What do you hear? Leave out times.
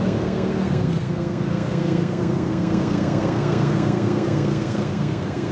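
A motor running steadily with a low, even hum, over outdoor background noise; no animal calls stand out.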